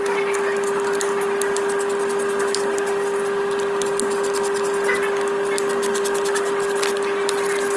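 Hand ratchet on a long Torx socket extension clicking faintly and irregularly as the engine-top screws are undone, over a steady hum.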